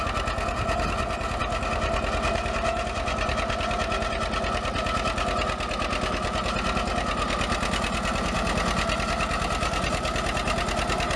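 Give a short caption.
John Deere 620's two-cylinder engine running steadily under load while pulling a moldboard plow through sod, a fast, even pulsing exhaust beat.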